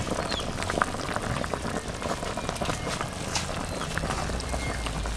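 Curry boiling and bubbling in a large wok, with scattered light clicks from a metal ladle scooping it out.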